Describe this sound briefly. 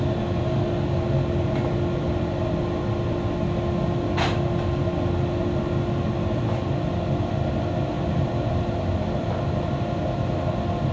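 Table saw running at full speed.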